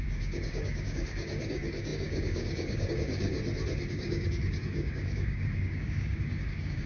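A red wax crayon rubbing back and forth on a paper cutout, colouring it in with a steady run of quick strokes.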